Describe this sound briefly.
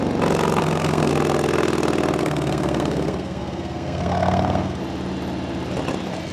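Harley-Davidson Road Glide Special's Milwaukee-Eight V-twin running on the road.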